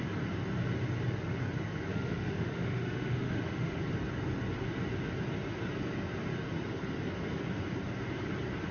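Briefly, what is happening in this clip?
CNC lathe with its spindle turning the workpiece, a steady machine hum and rumble. The cutting tool is closing in on the part face but not yet cutting.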